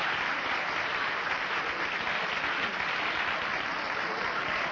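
A large banquet audience applauding steadily, a long sustained ovation after a comedian's routine.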